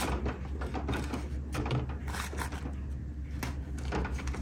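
Paper banknotes rustling softly as they are counted and sorted by hand, with scattered light clicks and one sharper tick about three and a half seconds in. A low steady hum runs underneath.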